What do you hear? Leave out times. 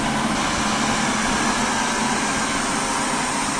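Xiaomi STYTJ02YM robot vacuum-mop running on carpet: a steady whir of its suction fan and brushes with a low hum.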